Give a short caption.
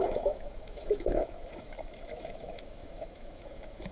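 Muffled underwater sound heard through a submerged camera.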